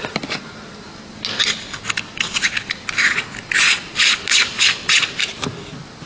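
A stack of screw-in 37mm macro close-up filters being handled, their metal rings rubbing and clicking together in a run of short scrapes through the middle, then a couple of clicks near the end as the stack is pushed onto a GoPro Hero 3.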